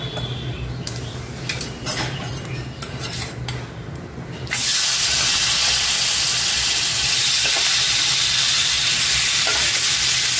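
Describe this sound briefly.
Boiled potato pieces frying in hot oil in a metal kadai.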